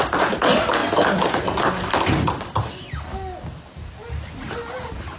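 A small congregation clapping in a small room, a rapid scatter of hand claps that dies away about two and a half seconds in, leaving a few quiet voices.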